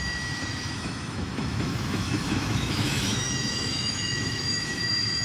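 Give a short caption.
Double-stack intermodal well cars of a Norfolk Southern freight train rolling through a sharp curve: steel wheels squealing against the rail in high tones that shift and come and go, over a steady low rumble of wheels on track.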